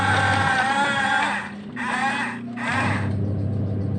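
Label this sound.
RC toy bulldozer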